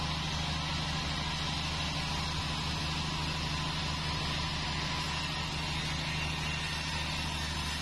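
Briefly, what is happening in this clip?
A 36-inch band saw running steadily with a loud low drone, its blade sawing through a teak log.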